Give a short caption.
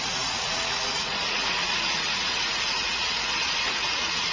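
Large band sawmill running steadily, its blade sawing a long keruing hardwood plank.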